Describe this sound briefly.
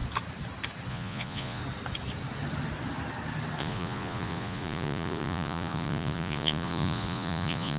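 Insects trilling steadily at one high, even pitch.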